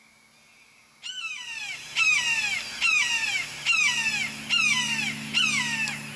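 Immature red-shouldered hawk calling: a regular series of about seven loud screams, each falling in pitch, under a second apart, starting about a second in.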